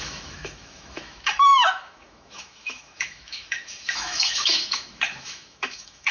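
Baby macaque's high squeal that falls in pitch, about one and a half seconds in, among shorter squeaks and scattered clicks; a short rushing hiss around three and a half to four and a half seconds in.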